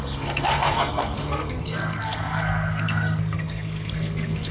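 Water dripping and splashing back into the bowl as soaked sticky rice is lifted out by hand, with a bird calling: a short loud call about half a second in, then a longer held call. A steady low hum runs underneath.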